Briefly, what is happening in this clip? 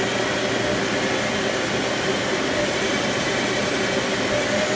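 2006 Okuma ES-L811 CNC lathe running: a steady machine hum with several held tones.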